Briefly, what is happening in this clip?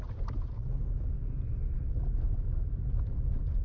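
Vehicle driving along a dirt forest road: a steady low rumble of engine, tyres and wind buffeting the camera microphone, with occasional light knocks and rattles from bumps in the road.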